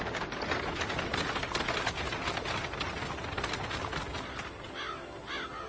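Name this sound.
horse buggy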